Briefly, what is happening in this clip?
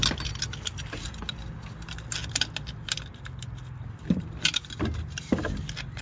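Light metallic clicking and jangling as a metal fuel-filter bracket is handled and worked into place around a diesel fuel filter's canister.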